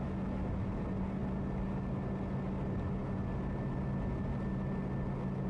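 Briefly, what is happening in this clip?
A vehicle driving steadily along a highway: even road and tyre noise with a steady low engine hum.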